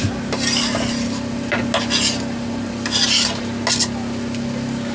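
A utensil stirring and scraping a sizzling crab mixture in a frying pan, with a few sharp clinks on the pan. A steady low hum runs underneath.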